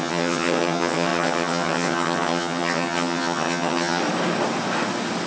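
Large French chef's knife dicing a shallot on a plastic cutting board: a quick run of chopping taps over steady background noise.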